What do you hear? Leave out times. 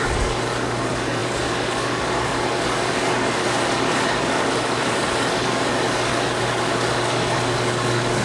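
Woodmaster 5075 drum sander running empty, its 7.5 hp single-phase motor spinning the 50-inch sanding drum while the conveyor feed turns.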